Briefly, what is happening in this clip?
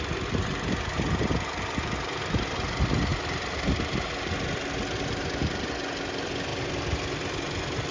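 2015 MINI John Cooper Works' 2.0-litre turbocharged four-cylinder engine idling steadily with the bonnet open.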